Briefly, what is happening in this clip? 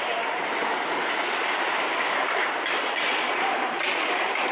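Ice hockey play in an arena: sharp clacks of sticks and puck and scrapes of skates over a steady hall noise.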